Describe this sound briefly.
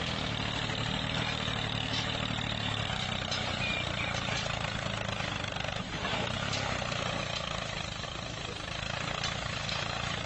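Miniature model tractor running steadily with an engine-like drone and a low hum.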